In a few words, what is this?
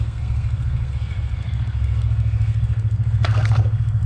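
fishing reel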